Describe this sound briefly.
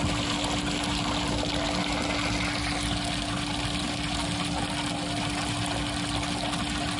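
Water pump running steadily in a turtle tub, a constant low hum with the outflow splashing and trickling into the water.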